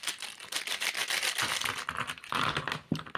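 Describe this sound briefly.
A handful of plastic Doms felt-tip sketch pens clattering and rattling as they are spilled out onto a paper worksheet.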